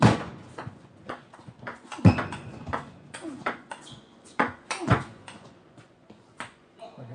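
A table tennis rally: the plastic ball is struck back and forth by rubber-faced bats and bounces on the table, making an irregular run of sharp clicks, several a second.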